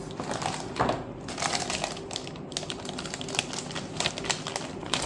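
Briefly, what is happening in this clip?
A clear plastic bag crinkling and rustling in irregular bursts as a small router sealed inside it is handled.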